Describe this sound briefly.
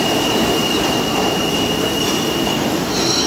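New York City Subway R160B train with Alstom propulsion moving along the track, its steel wheels rumbling under a high, steady wheel squeal.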